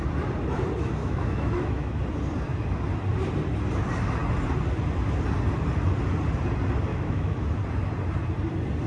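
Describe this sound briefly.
BNSF rail train's flatcars, loaded with long steel rails, rolling past, with the steady rumble of steel wheels on the track, heard from inside the station building.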